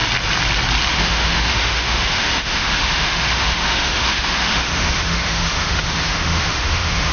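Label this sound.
fountain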